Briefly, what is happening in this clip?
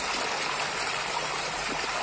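A mass of pangasius (patin) catfish splashing and thrashing at the water surface in a feeding frenzy over floating feed, a steady churning, gushing water noise.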